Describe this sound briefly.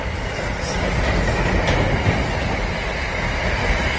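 Container freight train's wagons rolling past at speed: a continuous noise of steel wheels on rail with a steady high-pitched wheel squeal, and a few short, higher screeches along the way.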